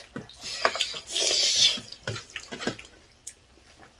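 Wet mouth sounds of people eating rice and spicy chicken curry by hand: chewing, lip-smacking and small clicks, with a short hiss about one and a half seconds in.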